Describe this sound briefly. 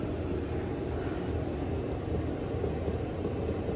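ThyssenKrupp Endura MRL hydraulic elevator car travelling: a steady low rumble of the ride heard from inside the cab.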